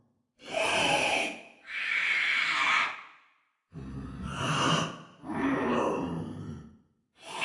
Sound effects > Other
Demons or moster sounds
Sounds for your next monster, such as a demon or zombie, for your scary game or movie. These sounds have snarls, growls, and screams of the creatures.
creature, growl, horror, monster, roar, scary